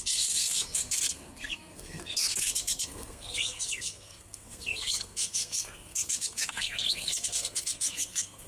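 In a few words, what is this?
budgie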